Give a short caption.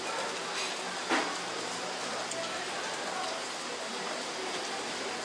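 Heavy tropical rain falling steadily: an even hiss, with a few sharper knocks standing out.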